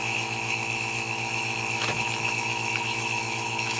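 Small electric vacuum pump running with a steady, slightly pulsing hum as it draws the air out of a foil bag of freeze-dried food through a vacuum needle. A faint crackle comes about two seconds in.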